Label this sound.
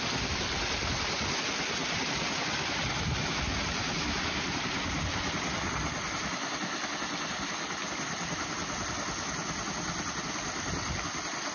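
waterwheel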